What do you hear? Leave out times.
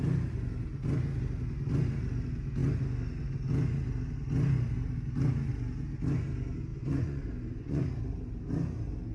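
Ducati Panigale V4 R superbike's V4 engine running on its paddock stands while it is warmed up.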